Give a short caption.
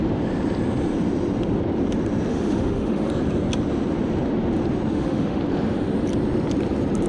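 Steady rushing of fast river current flowing out below a dam, with a few faint clicks.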